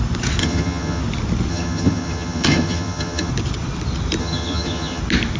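Three sharp metallic clicks of a pin punch working a roll pin back into a Honda ignition lock housing: one about two and a half seconds in, then two in quick succession near the end, the last the loudest.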